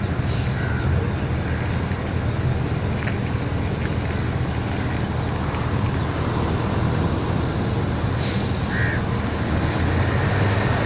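Steady low rumble of the Scania G410 cement bulk tanker's diesel engine running, with a few short bird calls over it.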